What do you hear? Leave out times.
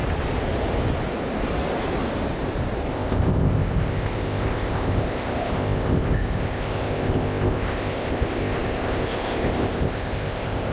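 Steady surf washing on a sandy beach, mixed with wind buffeting the microphone, which makes a heavy low rumble.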